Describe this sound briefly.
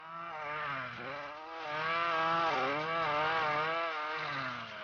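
Ryobi RY253SS 25cc two-stroke string trimmer engine revving up and down as it cuts tall grass, running again on a replacement carburetor.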